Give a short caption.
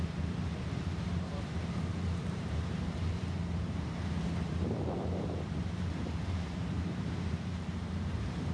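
Boat engine running at a steady low drone, with wind buffeting the microphone and water rushing past the hull.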